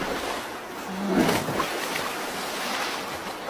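River water splashing and rushing as a black bear lunges through the shallows after a fish, with the loudest splash about a second in.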